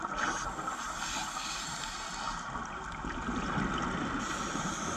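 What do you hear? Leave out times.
Underwater sound through a camera housing: a steady hiss with scattered clicks, and bubbling from scuba divers' exhaled air.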